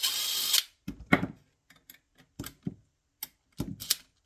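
Cordless impact driver running briefly, well under a second, backing a Phillips screw out of a motor's end cap, followed by several sharp clicks and knocks as the bit is moved to the next screw.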